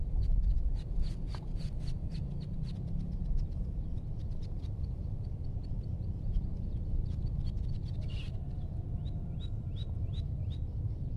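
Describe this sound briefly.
Wind buffeting the microphone in a steady low rumble.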